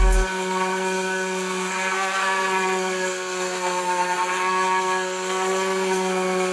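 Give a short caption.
Random orbital sander running on the plywood boat hull, a steady motor whine whose pitch wavers and dips slightly as the pad is pressed and moved.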